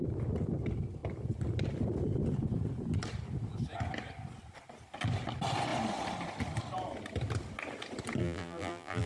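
Voices and laughter, then a football struck hard on a penalty about five and a half seconds in, followed by a brief loud burst of noise.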